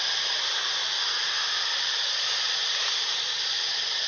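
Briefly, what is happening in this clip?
Steady high-pitched insect chorus, a continuous shrill hiss that holds the same pitch throughout.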